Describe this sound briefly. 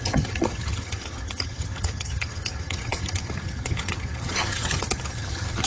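Dry crop residue crackling and crunching: scattered sharp crackles.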